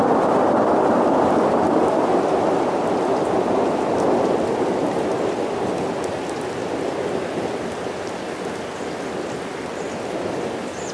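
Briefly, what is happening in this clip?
Steady rain.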